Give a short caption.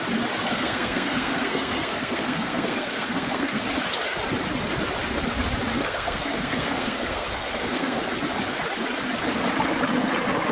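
Shallow stream running over rocks, a steady rushing and trickling.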